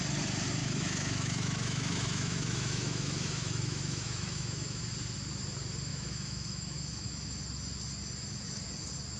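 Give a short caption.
Steady high-pitched insect drone over a low rumble.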